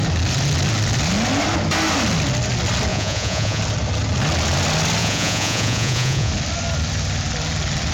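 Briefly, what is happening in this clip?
Several demolition-derby cars' engines revving hard, their pitch rising and falling again and again as the cars push against each other, with occasional bangs of cars colliding mixed in.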